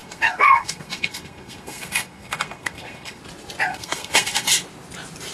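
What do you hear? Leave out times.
Scattered light clicks and clinks of people eating at a table, with chopsticks and tableware knocking together.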